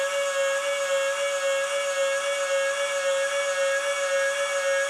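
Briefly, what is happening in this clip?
Electric lift motor of an RC King Hauler dump truck running steadily with a high whine as it raises the bed loaded with gravel.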